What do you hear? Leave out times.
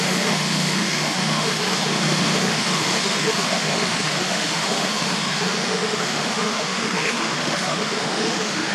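Steady outdoor background hiss with a constant low hum underneath, with no distinct events.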